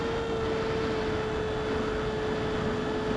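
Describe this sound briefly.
AXN Floater Jet's electric motor and pusher propeller, heard from a camera on board the plane.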